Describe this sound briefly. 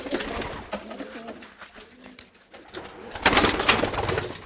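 Racing pigeons cooing in a loft, a near-continuous run of low, throaty cooing, with a few louder noisy bursts breaking through.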